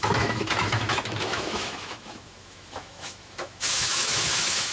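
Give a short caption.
Toy packaging being handled: a few light knocks and rustles.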